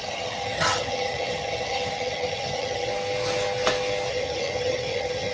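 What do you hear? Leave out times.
A quiet steady hum holding one pitch.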